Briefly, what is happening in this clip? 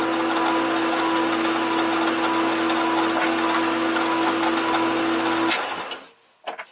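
Small metal lathe running steadily.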